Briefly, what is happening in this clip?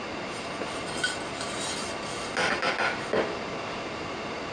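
Metal clinks as the ash vacuum's aluminium nozzle is handled and knocked against metal.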